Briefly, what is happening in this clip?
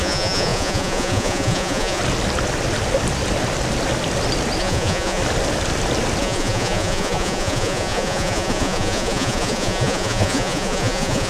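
A steady rushing noise like running water, unchanging throughout.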